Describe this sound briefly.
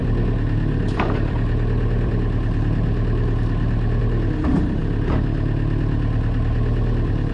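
Mini excavator engine running steadily.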